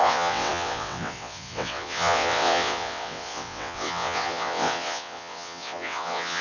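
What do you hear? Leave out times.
Kayak paddle strokes.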